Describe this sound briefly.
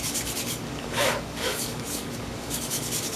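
A small pad rubbing over the dry surface of an unfired greenware clay pot to clean it.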